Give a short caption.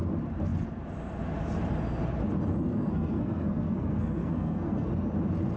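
Steady road noise of a car at expressway speed, heard inside the cabin: a constant low drone of tyres and engine.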